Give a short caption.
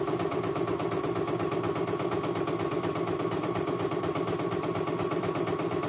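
CNY computerized embroidery machine stitching at speed, a fast even needle rhythm over a steady motor hum.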